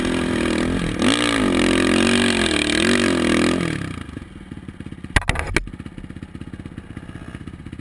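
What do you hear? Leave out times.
ATV engine revving up and down repeatedly under load while riding through sand.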